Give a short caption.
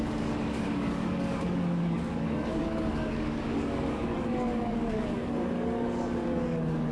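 Interior of a Scania K230UB bus under way: the 9-litre five-cylinder turbo diesel running with the whine of its ZF six-speed automatic gearbox, quiet but audible.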